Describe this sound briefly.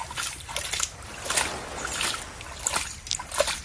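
Hand scooping and splashing water over a mud-caked metal mask statuette to rinse it: irregular small splashes and trickles in shallow muddy water.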